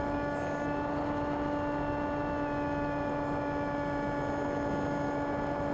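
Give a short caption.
Onboard recording of a TekSumo FPV plane's NTM 28-26 brushless motor spinning an 8x6 propeller in flight.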